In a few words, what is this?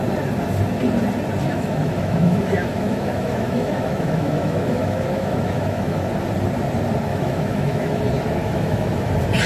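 metro train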